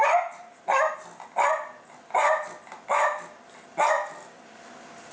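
A silky terrier barks seven times in short, sharp barks over about four seconds, then stops. It is asking for food.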